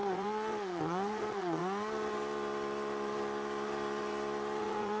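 Chainsaw carving into a wooden sculpture: the motor's pitch sags three times in the first two seconds as the chain bites into the wood, then it runs at a steady high pitch.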